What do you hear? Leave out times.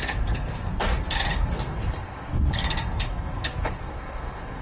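Steel tie-down chains rattling and clinking in short bursts, with a ratchet chain binder being worked, as a tracked armored vehicle is chained down to a trailer.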